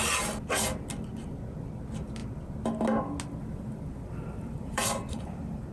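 Spatula scraping on a griddle as it slides under a pancake and flips it: four short scrapes, two close together at the start, one about three seconds in and one about five seconds in, with faint light ticks between them.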